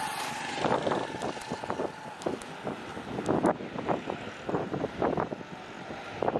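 A small motorcycle engine passes close by and moves off, over gusting wind on the microphone.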